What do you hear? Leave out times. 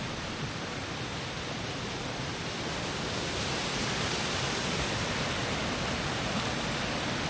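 Waterfall and stream cascading over rocks.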